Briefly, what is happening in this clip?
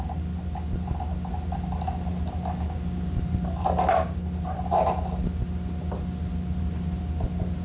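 A steady low hum.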